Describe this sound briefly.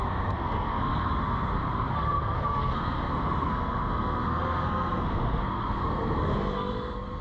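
A Honda single-cylinder automatic scooter riding along a road, heard from the rider's seat: steady engine and road noise with passing traffic.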